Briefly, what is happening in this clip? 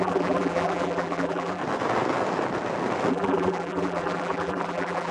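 City-wide firecrackers and fireworks going off all at once, a dense unbroken crackle of countless bangs.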